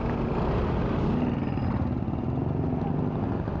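Steady running noise of a Honda Click 125i single-cylinder scooter creeping through dense traffic, mixed with the engines of other motorcycles close around it.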